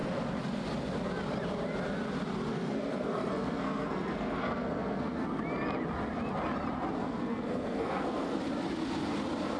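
Steady, continuous jet roar from an F-35C Lightning II's single F135 afterburning turbofan as the fighter flies its display maneuvers overhead. Faint voices are mixed in.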